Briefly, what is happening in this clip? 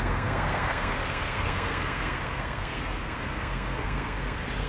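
Harbourfront background noise.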